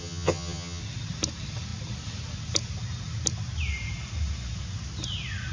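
Outdoor forest ambience: a steady low rumble, a few sharp clicks, and twice a high whistled call that slides down in pitch and then holds.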